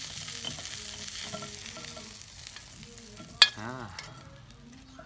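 Freshly fried sand worms sizzling in hot oil in a wok as they are tipped out onto a plate. The sizzle fades away, and there is one sharp clank a little past halfway.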